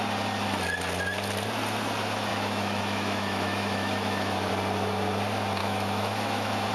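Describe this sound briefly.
Konrad Highlander forestry harvester's diesel engine running steadily at working revs while its hydraulic crane swings the harvester head.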